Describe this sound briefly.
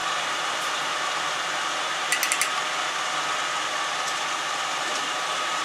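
Metal lathe running, a steady machine hum and whine.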